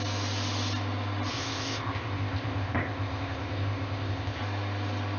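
Two short hisses of an aerosol can of super glue accelerator sprayed onto a pen blank turning on a lathe, to set the cyanoacrylate glue, over the steady hum of the lathe running. A light click comes about three seconds in.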